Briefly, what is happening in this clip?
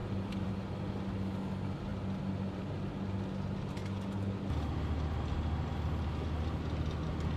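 Car engine and road noise heard from inside the cabin while driving through snow.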